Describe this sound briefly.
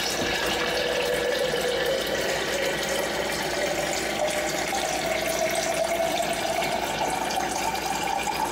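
Filtered water running from a kitchen filter faucet into a glass quart jar, the pitch rising steadily as the jar fills.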